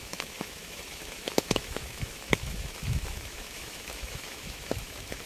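Rain falling steadily, with individual drops landing as sharp taps on a hard surface and a few low rumbles.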